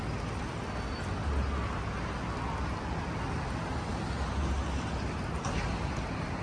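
City street traffic on rain-wet pavement: a steady wash of tyre and engine noise from passing cars, with a couple of low rumbles and a short click near the end.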